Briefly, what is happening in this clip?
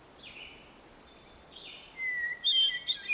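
Hermit thrush singing: a long run of short high phrases, one after another and at varying pitch, over a faint steady background hiss.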